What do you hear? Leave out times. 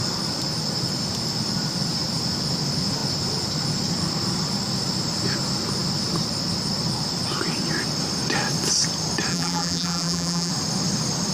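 Crickets trilling steadily in a continuous high-pitched drone.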